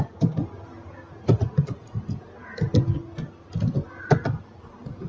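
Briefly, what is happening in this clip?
Typing on a computer keyboard: irregular keystrokes in short runs with brief pauses between them, over a faint steady hum.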